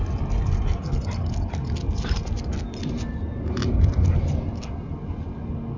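Metal tags on a corgi's harness jingling and clicking lightly in irregular little bursts as the dog moves, over a low rumble.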